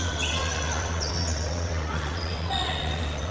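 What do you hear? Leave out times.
Sounds of a basketball game on a hardwood gym floor: sneakers squeaking in short high chirps, the ball bouncing, and voices echoing around the hall over a steady low hum.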